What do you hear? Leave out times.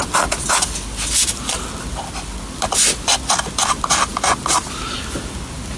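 Masking tape being pulled off the roll, torn and pressed onto a card model roof, with scattered small clicks and scrapes from fingers handling the card.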